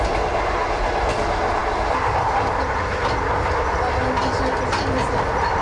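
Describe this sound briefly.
Passenger train running along the rails: a steady, loud rumble with the clickety-clack of the wheels over the rail joints.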